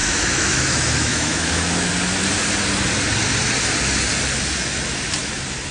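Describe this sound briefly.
A car passing on a road.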